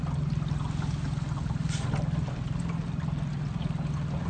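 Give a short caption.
Boat motor running with a steady low hum, under the sound of water moving around the boat.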